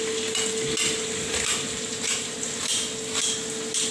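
Knife cutting onions on a board, about seven sharp taps roughly every half second, over the steady hiss of onions frying in the pan.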